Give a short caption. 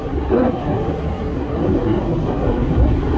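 E231 series 1000 EMU with Hitachi IGBT-VVVF control, heard from inside a motor car running at speed: steady rumble of wheels on rail with a few knocks.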